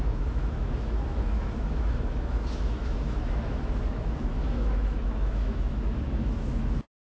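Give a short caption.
Underground metro station ambience.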